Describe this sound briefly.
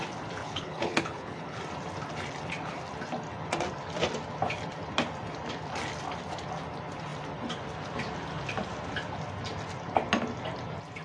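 A pot of tomato stew simmering on the stove with a steady bubbling hiss, while a spoon stirs and knocks against the pot in scattered clicks.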